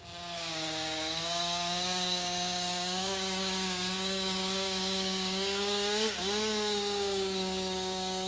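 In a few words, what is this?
chainsaw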